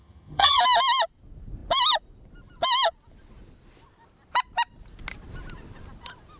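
Geese honking: a close, loud run of honks about half a second in, two more short bursts soon after, then fainter honking from many birds, as of a flock calling on the approach.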